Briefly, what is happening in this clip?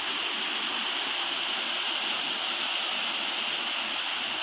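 Waterfall's steady rush of falling water.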